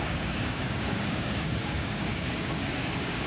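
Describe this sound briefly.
Sunwapta Falls, a large waterfall of turbulent whitewater, rushing with a steady, loud, unbroken noise.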